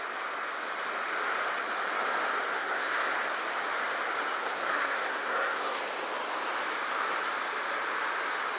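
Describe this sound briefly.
A small river running over a shallow riffle.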